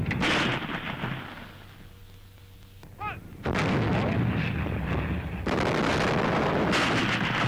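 Coastal artillery guns firing: a heavy report at the start and another about a second later, dying away, then after a lull a fresh run of reports from about three seconds in, with two more following before they fade near the end.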